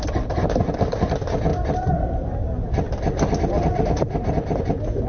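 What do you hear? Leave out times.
Muffled, indistinct talking over a heavy low rumble on the microphone, with many short sharp clicks scattered through.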